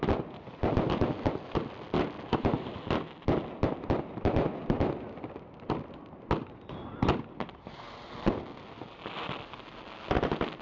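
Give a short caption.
Fireworks going off close by.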